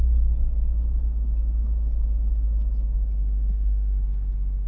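Dacia Jogger being driven slowly over a sandy beach track: a steady low rumble of the engine and tyres, with a few faint ticks.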